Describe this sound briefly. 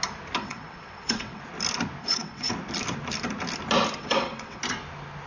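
Socket ratchet clicking in short, uneven runs while loosening the nuts on the snowblower's friction wheel bolts.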